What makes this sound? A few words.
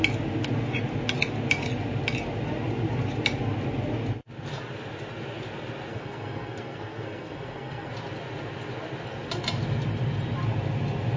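spoon stirring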